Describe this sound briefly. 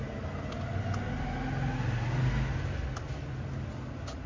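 A small kitten mewing several times in high, thin cries, some of them wavering in pitch, while it is being bathed.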